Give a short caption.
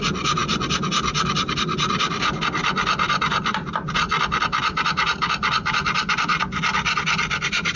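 Scraping and rubbing with a hand tool on the cast-iron water pump mounting face of an International Harvester 533's three-cylinder engine, cleaning the surface for the new pump.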